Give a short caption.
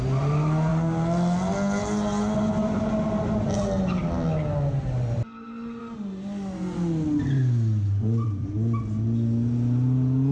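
A car's engine being driven hard through a cone slalom course, revving up and dropping back over and over.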